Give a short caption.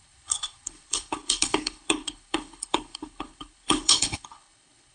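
Metal utensils clinking and tapping against a small glass cup as melted coating chocolate is stirred and chocolate truffle balls are dipped on a fork, in scattered clusters of sharp clicks.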